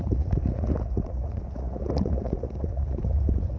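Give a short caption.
Dishwasher wash cycle heard from inside the tub: water jets spraying steadily over the dishes and onto the camera, a dense spatter of small hits over a heavy low rumble.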